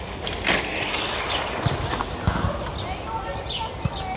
Pestalozzistraße, Berlin, Germany - Pankow Soundwalks anniversary in Covid-19 times: Extract 4 Nightingales and footballs striking the fence
Extract 4: Nightingales, footballs striking the fence. The 5 Pankow Soundwalks project took place during spring 2019 and April 27 2020 was the first anniversary. In celebration I walked the same route starting at Pankow S&U Bahnhof at the same time. The coronavirus lockdown has made significant changes to the soundscape. Almost no planes are flying (this route is directly under the flight path into Tegel Airport), the traffic is reduced, although not by so much, and the children's playgrounds are closed. All important sounds in this area. The walk was recorded and there are six extracts on the aporee soundmap.